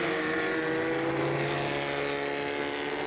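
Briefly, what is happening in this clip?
Historic racing cars' engines at full throttle passing one after another, their pitch rising and falling with revs and gear changes.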